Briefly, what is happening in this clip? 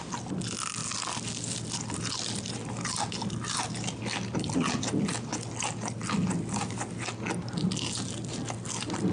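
Close-miked eating of fresh fried chicken and crinkle-cut fries: bites and chewing with many small crisp crunches.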